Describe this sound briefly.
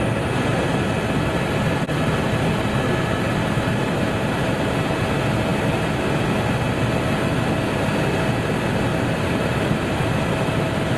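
Helicopter in flight heard from on board: a dense, steady rumble of rotor and engine with a steady high turbine whine over it.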